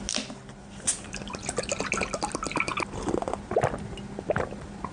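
Close-miked drinking from a glass mug: two sharp clicks in the first second or so, then small wet sips and several swallows.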